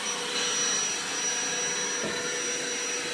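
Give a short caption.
A motor-driven fan running steadily, giving an even whoosh with high whining tones.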